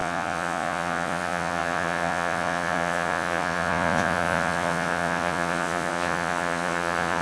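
Mercedes G-Class off-road vehicle's engine running steadily at low revs, growing slightly louder as the vehicle creeps forward.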